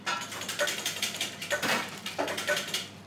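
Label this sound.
clicking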